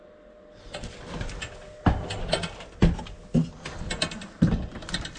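Footsteps climbing a wooden attic ladder: a run of heavy thumps, one every half second to a second, starting about two seconds in, with rustling and handling noise between them.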